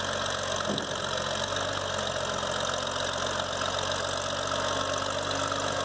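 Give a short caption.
Crawler bulldozer's diesel engine running steadily while the machine pushes wet mud with its blade.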